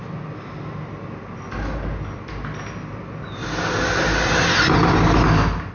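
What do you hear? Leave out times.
Light clicks and knocks of lock hardware being handled.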